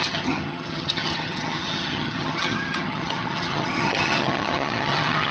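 Wooden spoon stirring a thick mashed-potato mixture in a plastic bowl, with scattered knocks of the spoon against the bowl, the loudest about four seconds in. A steady low hum runs underneath.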